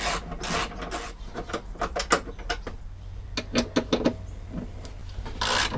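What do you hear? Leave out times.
A 7/16-inch socket tool loosening the bolts that hold a van seat to its pedestal: irregular runs of metal clicking and scraping.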